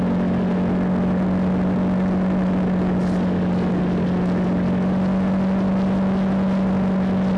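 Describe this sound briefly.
ATV engine running at a steady cruising speed, heard from on board as one loud, even drone that holds its pitch throughout, mixed with wind rush.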